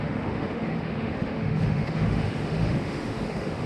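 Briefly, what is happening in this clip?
Large building fire burning, a steady rushing noise, with the engine of a parked fire engine running underneath as a low rumble.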